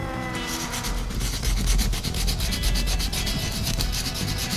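Hand sanding the crown of a Harley-Davidson 107 piston with sandpaper on a sponge, in quick circular strokes that scrub carbon off the piston top: a fast, scratchy rubbing with a brief pause near the end.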